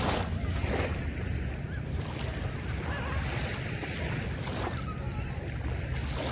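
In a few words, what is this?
lake waves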